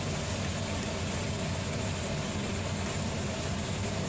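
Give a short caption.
A steady hiss with a low hum underneath, like a kitchen fan or a gas burner, running evenly throughout. A spatula clicks faintly a few times against a frying pan as a thick fish-bone curry is stirred.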